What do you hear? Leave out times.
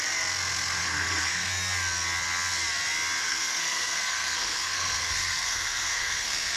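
Angle grinder with a cut-off disc cutting through steel rectangular tubing: a loud, steady high whine over the hiss of the disc biting the metal. The pitch wavers a little as the load on the disc changes.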